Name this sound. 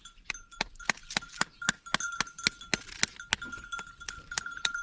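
animal bell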